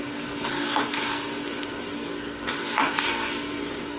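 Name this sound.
kitchen knife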